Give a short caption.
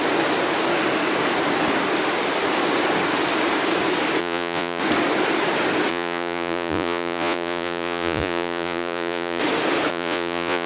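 Water running steadily in a cave, an even rushing hiss with no breaks.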